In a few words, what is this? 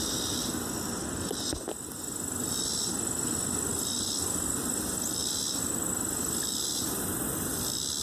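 insects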